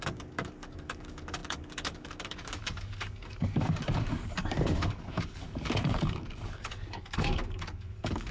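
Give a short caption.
Irregular knocks, thumps and rustling as camping gear is handled and moved about on the floor of a pickup's camper shell, with a faint steady low hum underneath.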